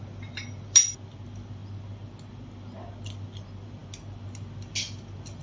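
Short metallic clicks and clinks of a chrome-plated basin mixer's handle and small screws being handled and fitted together, the sharpest about a second in and another about five seconds in. A steady low hum runs underneath.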